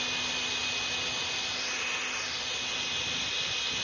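Small electric air blower running steadily, a high motor whine over rushing air, blowing air at soap-coated drysuit shell fabric to pressure-test a pinhole for leaks.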